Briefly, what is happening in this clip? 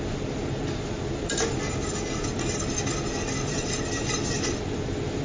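A wire whisk stirring cream in a stainless steel pot.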